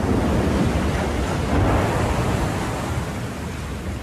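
A swell of rushing, hiss-like noise that rises over about half a second, holds for a couple of seconds and then slowly dies away, used as a transition sound under a section title.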